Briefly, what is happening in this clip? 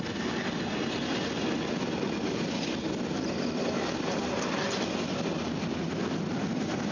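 Container freight train passing close by.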